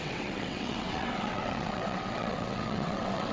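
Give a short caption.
Helicopter with a shrouded (fenestron) tail rotor running on the ground.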